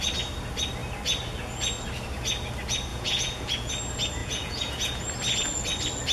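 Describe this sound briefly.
American robins giving rapid, repeated alarm calls, the sound of robins mobbing a great horned owl near their nestlings.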